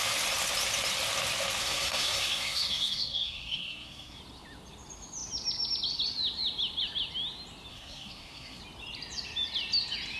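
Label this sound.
frying food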